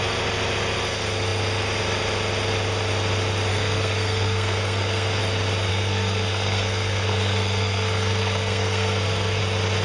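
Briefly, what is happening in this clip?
Wood-Mizer LT40 portable band sawmill.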